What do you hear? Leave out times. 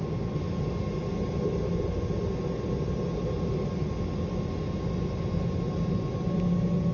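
Jet airliner engines running steadily with a low hum.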